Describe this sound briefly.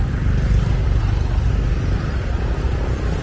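Street traffic noise: vehicle engines running and passing in a steady low rumble.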